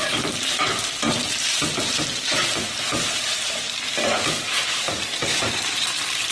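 Spaghetti carbonara (spaghetti, bacon and egg) sizzling in a hot skillet while it is stirred and tossed briskly with tongs. The tongs click and scrape against the pan over and over.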